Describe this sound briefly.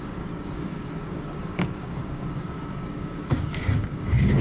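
Crickets chirping in a steady, even rhythm, with a few dull knocks as the hatchet is handled on a table.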